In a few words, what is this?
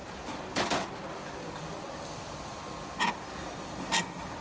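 metal tools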